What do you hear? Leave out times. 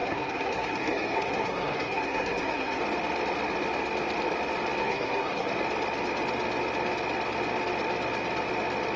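8 mm movie projector running, a steady mechanical whirr with a constant whine that does not change.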